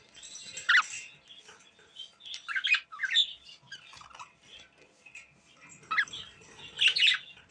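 Pet budgerigars chirping in short, pitch-sliding calls that come in clusters: one loud call about half a second in, a run of calls around two and a half seconds in, and more about five and a half and six and a half seconds in, with softer chatter between.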